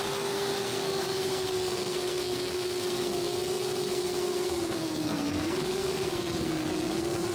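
Heavy 8S FPV drone's brushless motors and propellers whining steadily over a rushing hiss. The pitch dips about five seconds in, then jumps back up and wavers.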